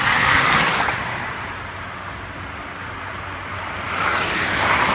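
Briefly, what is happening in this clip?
Expressway traffic: cars and trucks passing one after another, their tyre and engine noise swelling and fading as each goes by, with brief lulls between vehicles.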